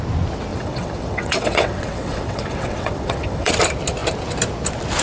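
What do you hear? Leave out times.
Metal hurricane lantern being handled.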